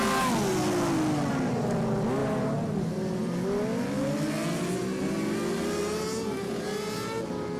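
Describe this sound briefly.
Several SuperModified racing ride-on lawn mowers' engines running hard as they race past, their overlapping engine notes rising and falling as the drivers accelerate and back off through the cones.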